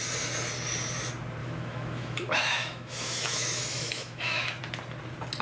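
Heavy breathing through the mouth, air drawn in and blown out in several noisy breaths, the strongest about two seconds in. It is a person panting to cool a mouth burning from very spicy noodles.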